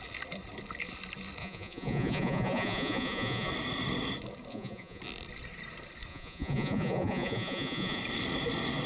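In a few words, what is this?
diver bubbles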